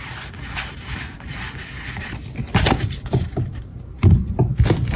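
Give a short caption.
A Magic.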